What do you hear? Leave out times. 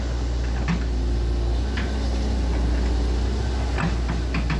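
Hitachi ZX110MF excavator's diesel engine running steadily while the bucket digs and scrapes mud, with irregular sharp knocks and clanks from the working bucket and arm.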